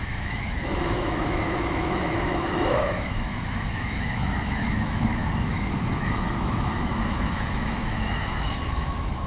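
Steam cleaner's nozzle hissing steadily as a jet of steam is sprayed over a car's dashboard and windshield. The hiss falls away about a second before the end, leaving a low hum.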